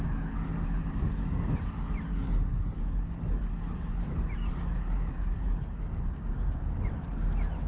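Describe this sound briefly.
Steady wind rush and road noise on a bicycle-mounted action camera while riding on asphalt.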